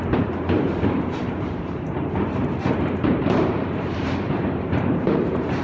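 Large bronze church bell, the Stephanus bell, swinging and ringing at close range in its belfry, its strokes running together into a loud, continuous clangour with the hardest stroke near the end. The sound is muffled by damping put over the recorder.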